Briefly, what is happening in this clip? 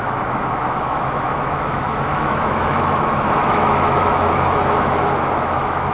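A car's engine running with tyre noise, heard from inside the cabin as the car manoeuvres slowly.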